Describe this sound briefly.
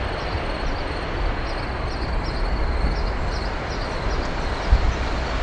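Steady rain falling, an even hiss with a low rumble underneath, and a few faint high chirps recurring over it.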